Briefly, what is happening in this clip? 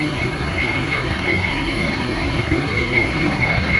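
Jet airliner engines on the runway: a steady high whine over a low rumble, slowly growing louder.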